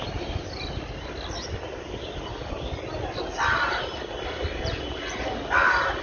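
Outdoor ambience: a steady low rumble, with two short, harsh bird calls about two seconds apart in the second half and a few faint chirps.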